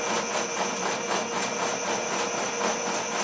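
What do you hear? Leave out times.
RIDGID K-50 sectional drain cleaning machine running, its electric motor whirring and the spinning cable rattling steadily as it is fed down a blocked basement floor drain.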